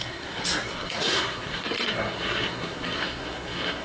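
A metal spoon clinks a few times against a ceramic bowl, and a mouthful of Cheerios cereal with milk is crunched and chewed.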